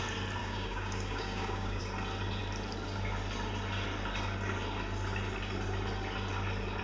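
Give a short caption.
Water running steadily, with a steady low hum underneath.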